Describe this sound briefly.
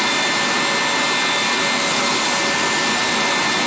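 Jet engines of the Shockwave jet truck running while the truck stands still.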